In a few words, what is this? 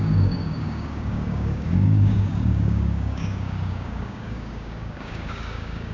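engine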